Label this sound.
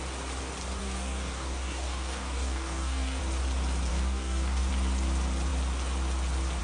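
rain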